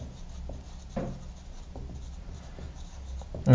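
Marker pen writing on a whiteboard: a few faint strokes of the felt tip on the board.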